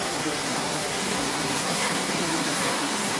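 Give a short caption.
Passenger train coaches rolling past along the platform as the train departs, a steady noise of wheels on rails that holds at an even level throughout.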